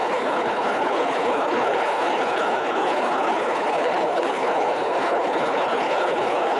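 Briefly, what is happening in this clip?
Freight train hauled by an electric locomotive, with container wagons, rolling past close by: a steady, loud rush of wheels on rails that holds at the same level throughout.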